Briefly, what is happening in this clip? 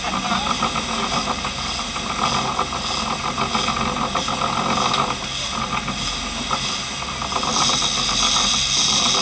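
Sport-fishing boat under way.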